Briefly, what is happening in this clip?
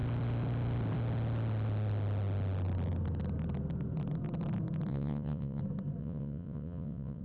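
Cruiser motorcycle engines: the nearest bike running loud and steady under way.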